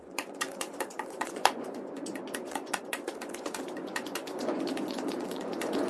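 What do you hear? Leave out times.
Footsteps on cardboard sheets laid over the floor.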